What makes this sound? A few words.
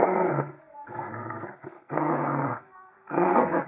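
dog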